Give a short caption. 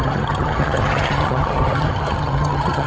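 Boat sounds on the water: a steady low rumble with a faint steady hum, and wind on the microphone.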